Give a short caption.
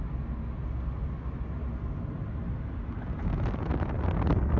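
Steady low road and engine rumble inside a moving taxi.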